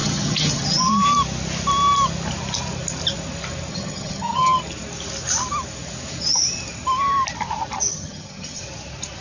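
Infant macaque giving short, rising-and-falling coo calls, repeated every second or two, the distress calls of a baby calling for its mother. Faint high bird chirps sound alongside, with a brief sharp click about three seconds in.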